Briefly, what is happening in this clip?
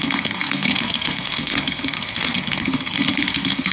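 Fast continuous typing on a Baldr 60 custom mechanical keyboard with a glass case, polycarbonate plate, Alpaca V2 linear switches and ePBT keycaps.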